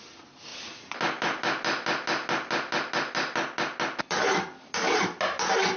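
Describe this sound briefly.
A small hammer tapping a brass piece clamped in a steel bench vise.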